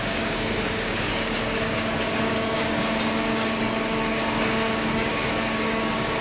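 Waste-paper baling line of feed conveyor and hydraulic baler running, a steady machine drone with several constant hum tones over even noise.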